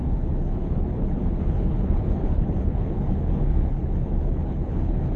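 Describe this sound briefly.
Diesel engine of heavy earthmoving machinery running steadily: a continuous low rumble that holds level throughout.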